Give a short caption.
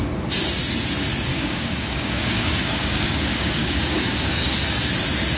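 Gravity-feed paint spray gun hissing steadily as it sprays a car bumper.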